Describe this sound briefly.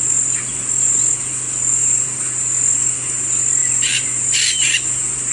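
A steady high-pitched insect drone under frequent short bird calls and chirps that come in scattered bursts.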